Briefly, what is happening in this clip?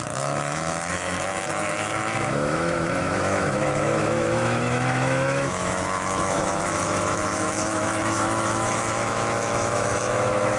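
Mazda 13B peripheral-port rotary engine pulling hard under load, its note climbing through the revs.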